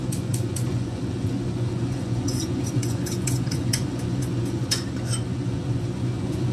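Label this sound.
frying pan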